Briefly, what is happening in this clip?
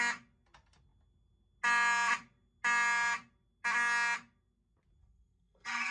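Several mechanical fire alarm horns, including a Simplex 4051 and a Wheelock 34-24, sounding together in the code 3 temporal pattern.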